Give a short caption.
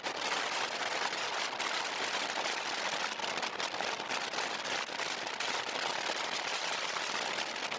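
Steady rushing hiss with fine crackling: wind buffeting the microphone of a camera on a moving motorcycle. No clear engine note comes through.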